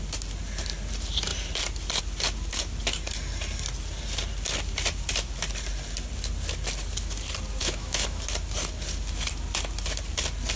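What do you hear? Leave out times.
Tarot cards being shuffled and handled off to the side: faint, irregular light clicks and snaps of cardstock, with one sharper snap late on, over a low steady hum.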